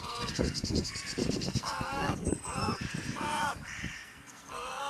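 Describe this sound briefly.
A crow giving harsh caws over and over while it fights off a northern goshawk that has it in its talons.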